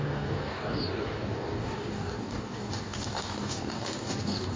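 Low steady background hum with two brief high bird chirps and a few light clicks of small plastic toy animals being handled.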